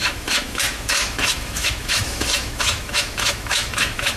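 Light ticking, about three a second, as a threaded drain plug with a new O-ring is spun by hand into a Honda CB750 engine case.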